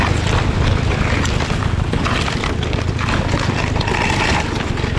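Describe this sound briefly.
Enduro motorcycle being ridden, its engine running under a steady rough noise, with one short rev rising in pitch late on.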